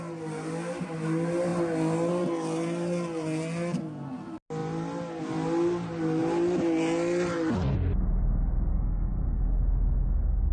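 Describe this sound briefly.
Ford F-150 pickup doing a burnout.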